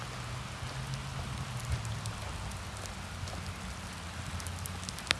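Steady rain falling on wet pavement, an even hiss with scattered sharp drop ticks, one louder tick about five seconds in, over a low steady rumble.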